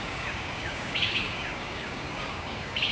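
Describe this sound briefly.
Wild birds calling and chirping in tropical forest.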